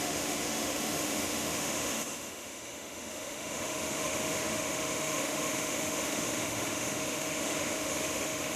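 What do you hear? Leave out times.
A motor running steadily in the shop, a constant drone with hiss.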